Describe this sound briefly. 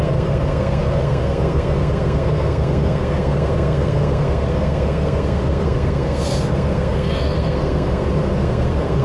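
Cabin drone of a New Flyer Xcelsior XD60 articulated diesel bus, heard from inside the passenger compartment: a steady, even low rumble.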